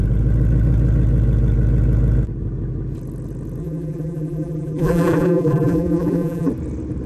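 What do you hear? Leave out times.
Ford Mustang Mach 1's 5.0-litre V8 starting up through a Steeda X-pipe and the factory active exhaust.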